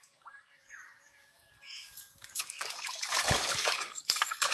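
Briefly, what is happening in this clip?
Birds chirping with many short calls.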